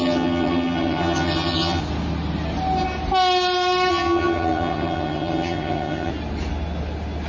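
Indian Railways locomotive horns: a long steady blast that stops about a second in, then a second, higher and harsher blast of about a second near the middle, over a steady low rumble.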